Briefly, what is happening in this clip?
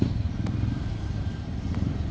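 Motorcycle engine running close by in a parking lot, a steady low engine note, with a few sharp clicks and people's voices in the background.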